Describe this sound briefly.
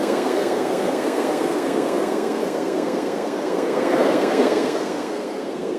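Ocean surf breaking and washing up a sandy beach, a steady rushing wash.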